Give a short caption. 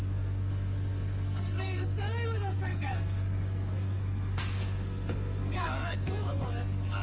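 A boat's inboard engine running steadily under way, a constant low drone that carries below deck, with voices over it at times.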